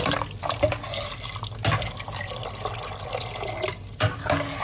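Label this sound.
stirring pot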